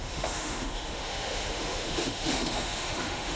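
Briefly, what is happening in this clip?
Rough scraping and rubbing of the wooden board under a model plane as the board and plane are turned sideways by hand, with a few faint clicks.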